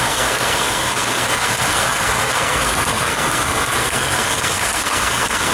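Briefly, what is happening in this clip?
Bachmann 00 gauge Lord Nelson class model locomotive running slowly under power with a rake of Pullman coaches: a steady, fairly quiet whirr of motor and rolling wheels on the track, with a few light clicks.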